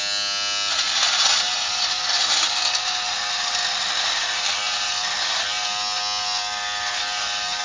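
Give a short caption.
A Philips Norelco Multigroom 7000 electric trimmer with its face trimmer head runs with a steady hum.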